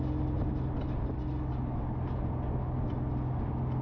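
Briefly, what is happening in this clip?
Dodge M37 military truck's flathead straight-six engine running steadily under way over rough ground.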